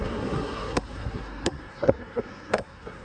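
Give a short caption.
A car drives past on the street.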